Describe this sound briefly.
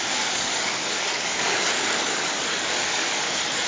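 Radio-controlled 4x4 short course trucks racing on a dirt track: a steady high hiss of motors and tyres with now and then a faint rising whine, heard inside a large arena.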